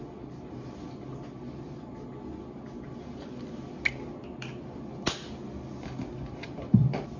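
Two sharp clicks from a plastic bottle with a red cap being handled, about a second apart midway, then a louder dull knock near the end, over a steady low hum.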